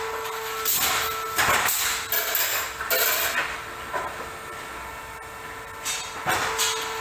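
Olimpia Chiodatrici T30 pallet nailing machine at work: irregular loud strikes and hissing bursts with clattering of wooden pallet boards, over a steady machine hum.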